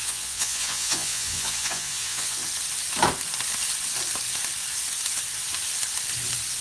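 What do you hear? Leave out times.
Shredded cabbage, capsicum and onion sizzling in oil in a ceramic-coated kadhai while a wooden spatula stirs them, with scattered scrapes and taps of the spatula against the pan.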